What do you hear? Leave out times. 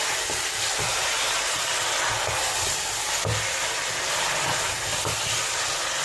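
Beef trotters frying in oil and onion masala in a pressure-cooker pot, stirred with a wooden spoon. A steady sizzle runs throughout, with a few knocks of the spoon against the pot.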